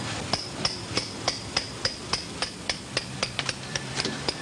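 Hammer striking a steel chisel held against a stone block, cutting a line into the stone: a steady run of sharp metallic taps, about three to four a second, each with a short bright ring.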